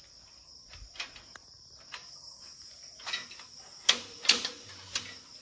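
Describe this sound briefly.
Green painted steel gate being handled and pushed open.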